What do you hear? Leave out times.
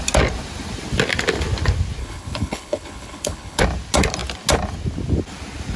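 A knife chopping on a cutting board: a dozen or so sharp, irregular strokes in short clusters, with pauses between them.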